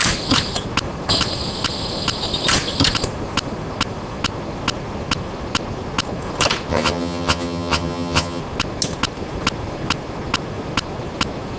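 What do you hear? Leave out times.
Orion pulsed-arc micro TIG dental welder firing a run of sharp snapping weld pulses against a metal dental bridge, made to warp the bridge and take out its rock. The clicks come irregularly with a high whine on and off through most of the run.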